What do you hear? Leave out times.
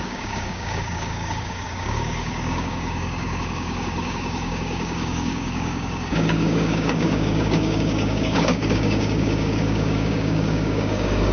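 A JCB 3DX backhoe loader's diesel engine runs under working load as it loads its front bucket, its note stepping up and down a few times.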